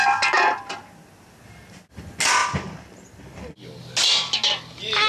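Air rifle shots at metal beer cans: sharp cracks and clangs of pellets hitting the cans, some ringing briefly, about five hits in all across quick cuts. Laughter breaks out near the end.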